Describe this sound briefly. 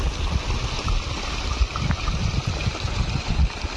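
Outdoor noise that cuts in abruptly: gusts of wind buffet the microphone, with a low, uneven rumble, over a steady rushing hiss like running water.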